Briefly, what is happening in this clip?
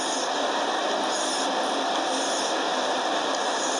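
Steady hiss of background noise.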